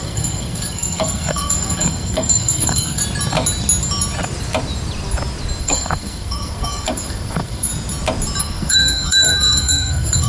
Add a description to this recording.
Nicht nur im Goißatäle, sondern auch im Sackental zwischen Sontbergen und Gerstetten kann man die wiederkäuenden Hornträger antreffen. heima®t - eine klangreise durch das stauferland, helfensteiner land und die region alb-donau